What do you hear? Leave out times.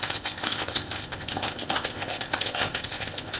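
Typing on a computer keyboard.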